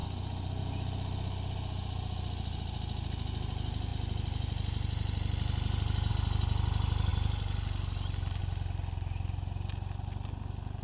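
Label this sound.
motorcycle engine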